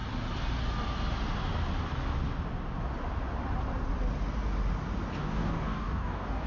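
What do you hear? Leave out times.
City street traffic: a steady hum of passing cars and motor traffic.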